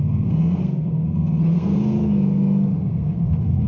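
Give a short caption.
A Dodge Dakota's swapped-in 5.3 L LM7 V8 running under way, heard from inside the cab.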